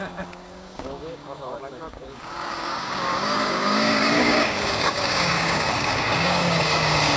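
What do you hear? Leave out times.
A rally car on a gravel stage comes in, its engine revving up and down through the gears.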